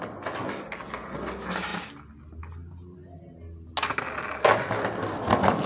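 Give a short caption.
Skateboard wheels rolling over rough pavement close by, with sharp clicks and knocks from the board.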